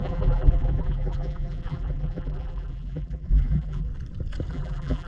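Uneven wind and water noise buffeting an action camera's microphone, heaviest in the bass, with small irregular knocks throughout.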